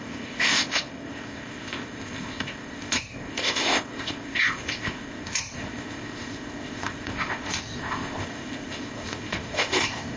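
Keihin four-carburettor bank from a Honda CBX750F having its throttle linkage worked by hand: the butterflies snap shut on their return springs with four sharp metallic clacks that ring briefly, about two seconds apart. Softer handling noises from the gloved hand come in between.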